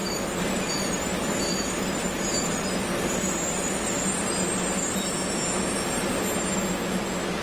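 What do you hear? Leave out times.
Cabin noise inside a 1998 Nova Bus RTS city bus: its diesel engine drones steadily under a constant rumble and rattle.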